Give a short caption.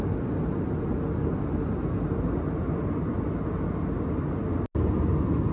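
Steady cabin noise of an Airbus A320-200 airliner in flight: a constant low rush of engines and airflow heard from a passenger seat.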